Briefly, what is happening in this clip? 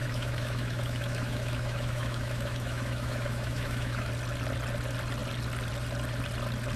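Steady rush of flowing pond water, with a low steady hum underneath.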